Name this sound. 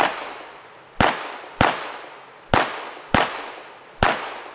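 gunshots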